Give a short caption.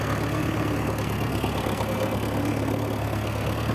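JCB 3DX backhoe loader's diesel engine running under hydraulic load as the front loader raises a bucket of debris and dumps it into a dump truck, the engine speed rising and falling several times.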